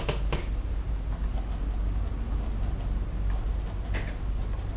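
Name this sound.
paintbrush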